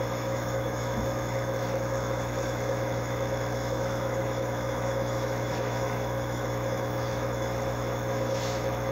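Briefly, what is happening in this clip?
Steady electrical hum of running aquarium equipment, the tank's pump or filter motor, holding one even pitch throughout.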